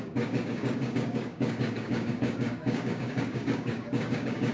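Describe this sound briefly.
Loud, dense din of a packed crowd, with a fast, steady rhythmic beat running through it.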